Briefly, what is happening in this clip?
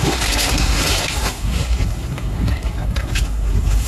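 A person chewing a mouthful of doner kebab.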